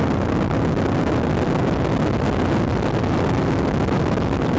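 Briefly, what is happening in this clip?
Performance powerboat engine running steadily at speed, a constant-pitch drone with a deep rumble.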